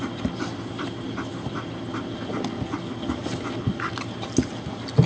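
Three-week-old German Shepherd puppies moving about and mouthing, with faint soft scuffling and small ticks and a few light knocks near the end.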